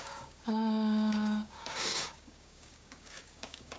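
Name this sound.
knitting needles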